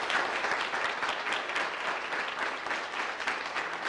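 Audience applauding: dense clapping from many hands that starts just before and holds at an even level.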